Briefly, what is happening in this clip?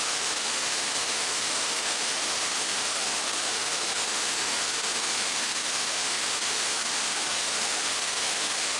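Spirit of St. Louis replica's engine and propeller running steadily on a ground run, heard as a loud, even rushing noise.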